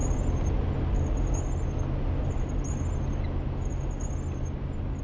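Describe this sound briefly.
Vehicle running at highway speed on a wet road, heard from inside the cab.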